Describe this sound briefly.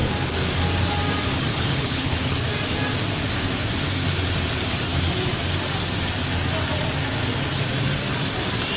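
Marinated chicken skewers sizzling steadily in oil on a hot grill pan, an even frying hiss.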